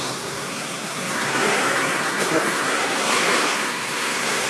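Small waves breaking and washing up a sandy beach, the wash swelling twice.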